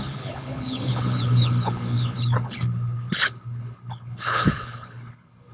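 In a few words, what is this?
chicken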